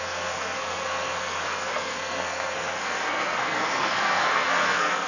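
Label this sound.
vehicle engine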